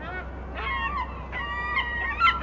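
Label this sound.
gull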